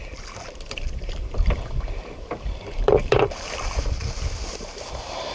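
Wind buffeting the microphone over water moving against the hull of a small outrigger fishing boat, with two sharp knocks close together a little past halfway through.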